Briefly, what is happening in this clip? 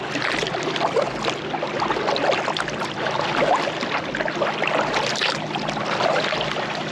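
Kayak paddling: water splashing and trickling off the paddle blades.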